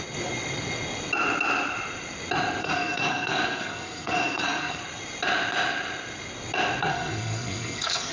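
Hand hammer striking a truck wheel hub clamped in a lathe chuck: about a dozen sharp metal blows, mostly in pairs, each ringing briefly. A short clatter comes near the end.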